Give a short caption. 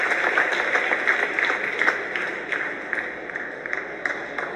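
Spectators applauding a point just won in a table tennis match.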